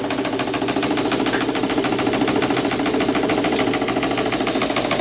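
Märklin 4159 live-steam stationary engine running steadily with a fast, even beat while belt-driving its small dynamo.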